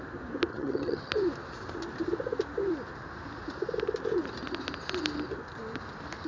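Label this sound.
pigeon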